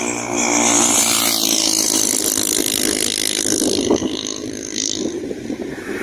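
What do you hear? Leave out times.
A motor vehicle passing close by on a highway.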